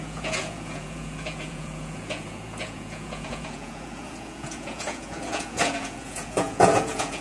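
JCB backhoe loader's diesel engine running steadily, then its bucket striking and breaking up a concrete slab, with a run of sharp knocks and clanks in the second half, the loudest about six and a half seconds in.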